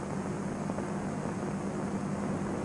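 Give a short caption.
Steady low hum with even hiss from an old film soundtrack, unchanging throughout.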